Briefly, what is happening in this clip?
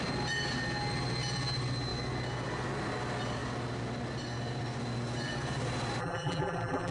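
EMD F40PH diesel-electric locomotive departing with a commuter train.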